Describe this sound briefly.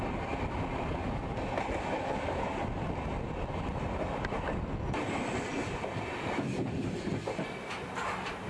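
Jan Shatabdi Express running at speed: a loud, steady rumble and rattle of the coach wheels on the track.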